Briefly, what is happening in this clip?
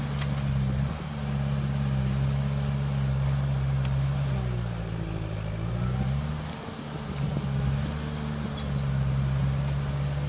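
Crawler loader's engine working under load, its pitch rising and falling again and again as it pushes at a tree stump.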